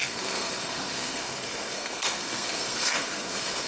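Wide-tooth plastic comb pulled through wet, conditioner-coated curly hair, giving three brief, faint crackles, the last a little longer.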